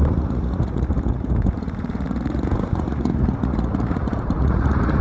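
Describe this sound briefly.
Wind rush and engine noise on board a 75%-scale RC Piper Cub as it lands.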